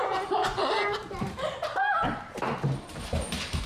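Family laughter and squeals mixed with the noise of two pet dogs play-wrestling with a person on the floor, with a short high-pitched cry about two seconds in.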